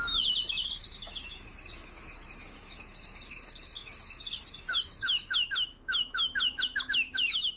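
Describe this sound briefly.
Water-driven mechanical singing bird, a reconstruction of Heron of Alexandria's siphon automaton, whose whistle is blown by air that the rushing water forces through the pipes.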